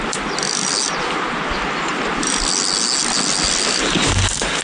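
A high, even insect-like buzz in two stretches over steady outdoor hiss, with a few knocks and thumps near the end.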